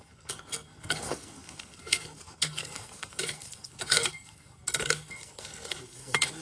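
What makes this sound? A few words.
scraping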